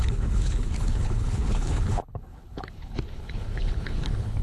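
Wind rumbling on the microphone over sea noise at the shore. It cuts off abruptly about two seconds in. A much quieter stretch follows, with a few sharp clicks.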